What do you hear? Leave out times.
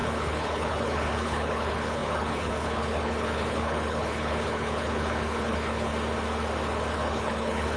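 Cessna 152's four-cylinder Lycoming O-235 engine and propeller running steadily in flight, heard from inside the cockpit.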